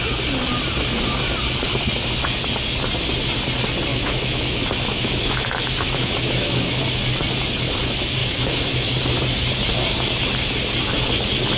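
Outdoor ambience on a wooded path: insects chirping in a steady high, fast-pulsing drone over a low steady hum, with soft footsteps and a brief chirp about halfway through.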